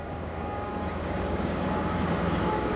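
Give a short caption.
KiwiRail DL-class diesel locomotive hauling a freight train past.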